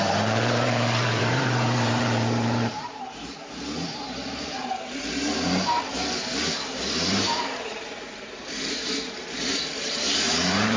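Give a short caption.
A 4x4's engine revving hard under load as it climbs a steep dirt bank.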